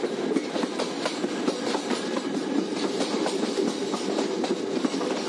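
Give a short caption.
Passenger train coach running along the track, heard from the side of the moving coach: a steady, loud rumble with a continuous rapid clatter of wheels on the rails.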